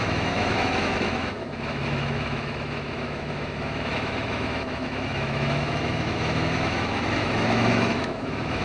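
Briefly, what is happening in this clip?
Truck engine running as heard inside the cab, with tyre and road noise, its pitch stepping up and down as the truck changes speed.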